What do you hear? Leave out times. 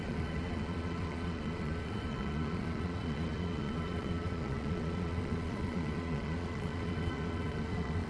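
Electric motor-driven pump running steadily: an even hum with several steady high-pitched whine tones over it.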